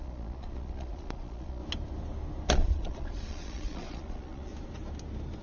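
Clip-held plastic dashboard trim panel on a Maruti Alto being pulled off by hand, with small plastic clicks and one loud sharp snap about two and a half seconds in as a clip lets go. A low steady hum runs underneath.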